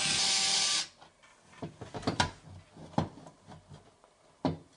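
Cordless drill-driver running for about a second, with a steady whine, driving a screw into a drywall toggle anchor. It is followed by several separate light knocks and clicks of hardware being handled.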